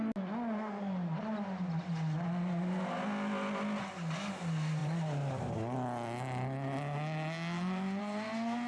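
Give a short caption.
F2000-class rally car engines at hard throttle, several cars in turn: the revs climb steeply and fall again and again, dropping sharply on gear changes and braking.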